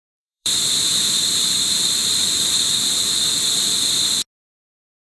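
Steady, shrill rainforest insect chorus, a dense high buzzing that starts abruptly about half a second in and cuts off suddenly near the end.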